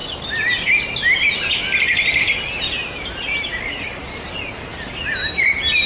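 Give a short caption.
Songbirds chirping and calling, many quick overlapping notes.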